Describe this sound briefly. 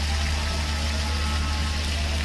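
Sliced potatoes sizzling steadily in hot oil in a frying pan, over a low steady hum.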